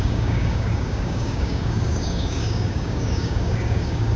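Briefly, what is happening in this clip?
Bard wall-mount heat pump running in heat mode with a steady low hum.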